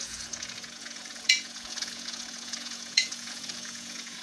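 Flour-and-oil roux with tomato paste sizzling in a frying pan as a spoon stirs it. The spoon knocks sharply against the pan twice, about one and a half seconds in and again about three seconds in.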